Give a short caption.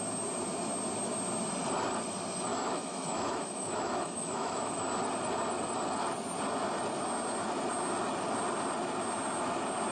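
Jet engine running steadily.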